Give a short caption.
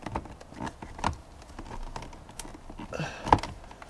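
Hard plastic lower-dash trim panel being handled and worked free, giving irregular small clicks and taps.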